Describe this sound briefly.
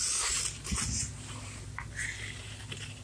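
Carving knife slicing shavings off the wooden handle of a small ladle: a series of short, faint cutting strokes, about a dozen, with pauses between them.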